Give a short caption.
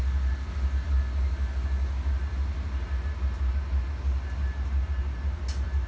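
Amtrak Superliner passenger cars rolling slowly past, a steady low rumble with faint squealing tones from the wheels.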